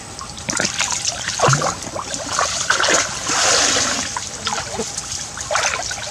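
Stream water splashing and sloshing as hands and legs move through it, groping along the muddy bottom. Irregular small splashes start about a second in, with a longer slosh around the middle.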